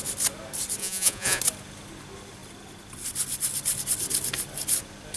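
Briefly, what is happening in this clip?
Toothbrush bristles scrubbing a phone's plastic display frame in rapid back-and-forth strokes, in two spells.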